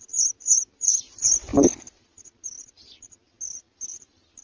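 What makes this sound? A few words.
nestling bird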